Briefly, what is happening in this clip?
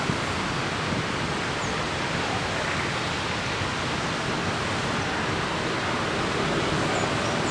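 Steady rushing noise.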